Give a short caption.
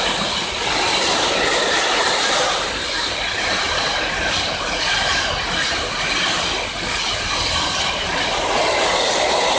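Container wagons of a long freight train rolling past at speed.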